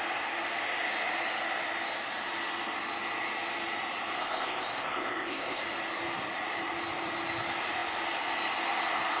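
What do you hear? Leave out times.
McDonnell Douglas MD-11F freighter's three turbofan engines running at taxi power: a steady jet whine with high held tones, growing louder as the jet turns toward the microphone.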